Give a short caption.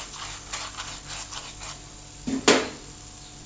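Light rubbing and scraping of a silicone pastry brush spreading oil on a flatbread in a non-stick pan.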